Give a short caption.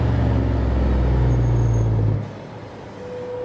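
Tractor-trailer dump trucks driving past on a highway: diesel engines running with tyre and road noise, one engine's pitch rising as it pulls away.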